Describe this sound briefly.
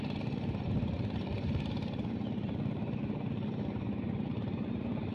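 An engine running steadily and unseen.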